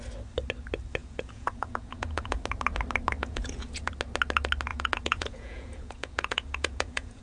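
Close-miked ASMR clicking: many soft, quick clicks in irregular runs, thickest about two and a half and four and a half seconds in, over a low hum.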